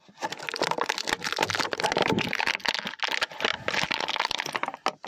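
Clear plastic blister tray of an action-figure package crackling and crinkling as hands work the figure out of it: a dense run of sharp crackles lasting about five seconds.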